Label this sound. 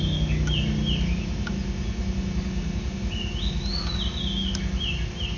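bird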